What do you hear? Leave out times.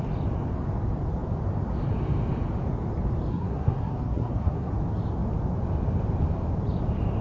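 Outdoor ambience of a steady low rumble.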